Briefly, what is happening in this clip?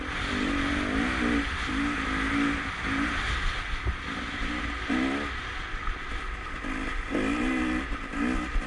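Enduro motorcycle engine revving up and down as it is ridden over a snowy, muddy track, heard from a helmet-mounted camera.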